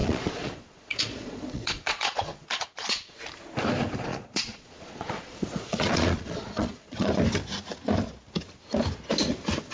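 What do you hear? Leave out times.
Tools and small metal parts being handled and set down on wooden workbenches: irregular knocks, clicks and short clatters.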